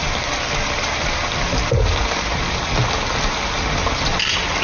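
Vegetables sizzling steadily as they sauté in butter in a nonstick frying pan, just after soy sauce has been poured in. A dull knock about two seconds in and a few sharp clicks near the end.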